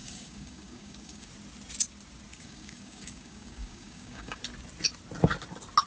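Fingers squeezing and poking thick glittery slime, giving a handful of scattered sticky pops and clicks, one about one and a half seconds in and most in the last two seconds.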